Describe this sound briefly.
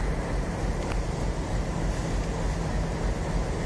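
Approaching passenger train's locomotive running with a steady low rumble and hum.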